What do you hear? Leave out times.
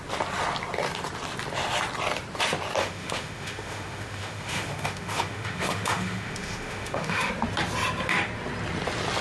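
Scissors cutting through a plastic mailer bag, with the bag crinkling as it is handled: a string of short snips and crackles.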